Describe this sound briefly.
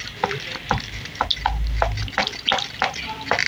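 White vinegar dripping and trickling from a plastic bottle into a glass bowl of vegetables in water.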